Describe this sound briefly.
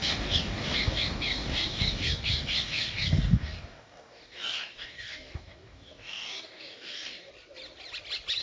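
A flock of birds calling in bouts of fast, harsh, high-pitched chattering that come and go over the whole stretch.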